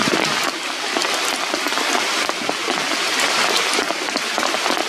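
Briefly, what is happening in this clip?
Steady rain falling on tree leaves, with many separate drops striking close by as sharp ticks over a constant hiss.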